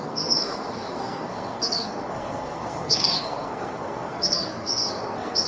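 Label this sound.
bird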